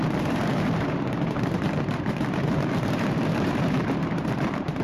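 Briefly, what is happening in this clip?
A dense, continuous barrage of fireworks, the many bursts merging into one unbroken rumble.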